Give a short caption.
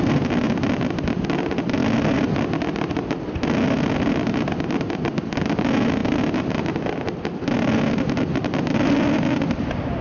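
Fireworks display.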